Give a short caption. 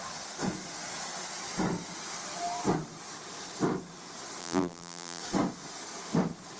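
GWR Hall-class 4-6-0 steam locomotive starting away.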